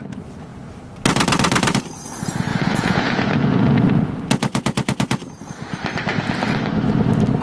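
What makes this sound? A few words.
machine gun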